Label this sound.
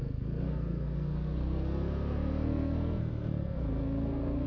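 motorcycle engine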